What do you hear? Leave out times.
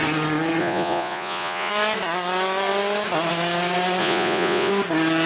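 Citroën DS3 rally car engine at full throttle, revs climbing and dropping through a run of gearshifts as it brakes and accelerates along the stage.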